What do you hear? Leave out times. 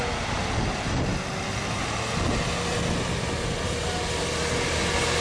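Komatsu PC360LC-10 excavator's 8.85 L six-cylinder turbo diesel running under load while digging.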